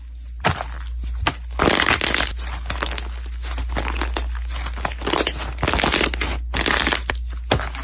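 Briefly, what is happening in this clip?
White slime squeezed and stretched by hand, making bursts of crackling and popping.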